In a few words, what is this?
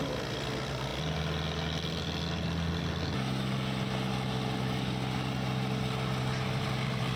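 tractor engine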